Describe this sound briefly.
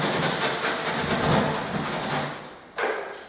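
A paintbrush scrubbing diluted PVA onto rough, dusty bare plaster on a ceiling.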